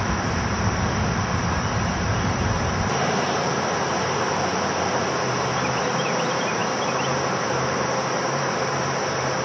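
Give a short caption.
Crickets chirring in a steady, high-pitched, unbroken trill.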